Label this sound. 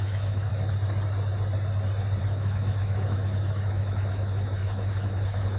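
insects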